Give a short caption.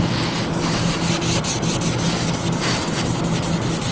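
A wadded paper towel wet with soapy water scrubbing an RV roof, a steady rubbing and scraping to clean it before an antenna mount is glued down.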